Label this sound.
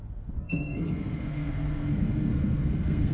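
drone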